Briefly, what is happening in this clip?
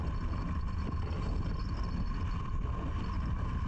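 Strong wind buffeting the microphone: a loud, steady rumble that covers everything else.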